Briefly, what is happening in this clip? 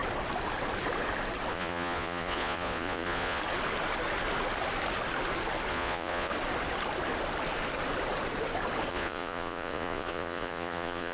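Small waves lapping against a rocky lakeshore, a steady watery wash.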